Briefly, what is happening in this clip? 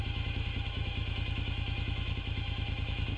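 Honda NC750X's parallel-twin engine idling steadily.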